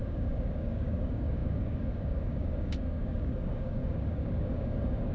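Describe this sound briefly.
Steady low rumble and hum inside a Boeing 737-800 cockpit while engine number 2 is being started on the stand, with no clear rise in pitch.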